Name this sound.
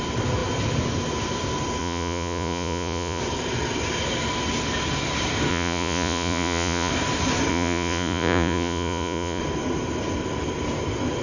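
machinery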